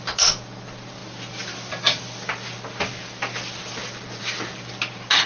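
Two sharp clicks about five seconds apart, the first the louder, with a few faint ticks between, from a wall light pushbutton wired to an Arduino-controlled relay being pressed and switching.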